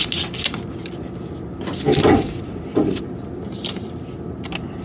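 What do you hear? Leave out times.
Paper picture cards being handled on a tabletop: a few short rustles and taps.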